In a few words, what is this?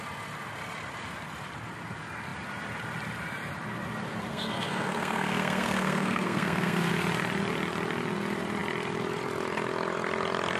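motorcycle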